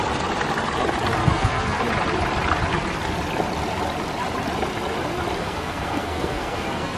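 Steady rush of running water in an ornamental stone pond.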